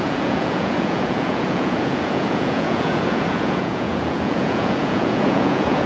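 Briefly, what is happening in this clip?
CTA 7000-series rapid-transit train running along the track, a steady rolling rumble.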